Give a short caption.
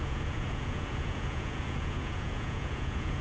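Steady drone of a small aircraft's engine heard from inside the cabin, loud and unbroken, with a strong low rumble under a broad rushing hiss.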